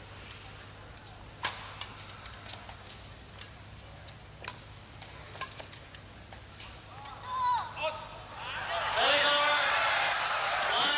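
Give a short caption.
Badminton rally in an arena.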